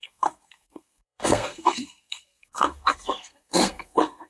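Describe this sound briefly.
Close-miked chewing of food eaten by hand.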